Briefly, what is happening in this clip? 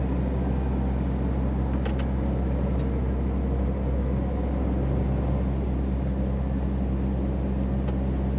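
Scania truck's diesel engine running steadily, heard inside the cab while driving loaded, with tyre and road noise over it and a few faint clicks from the cab.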